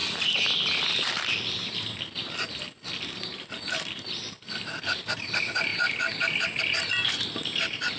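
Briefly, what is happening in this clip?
Birds chirping and trilling in the background, with a few sharp clicks now and then.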